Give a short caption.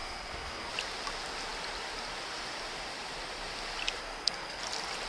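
Steady rush of a fast-flowing, swollen river, with water running over the pebbles at the bank. A few faint splashy clicks come through.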